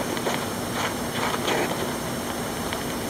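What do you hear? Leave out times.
Roborovski dwarf hamster digging in sand.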